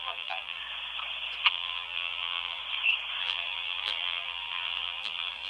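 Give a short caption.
Open telephone line on a bad connection: a steady hiss with scattered faint clicks and a couple of brief, faint voice fragments.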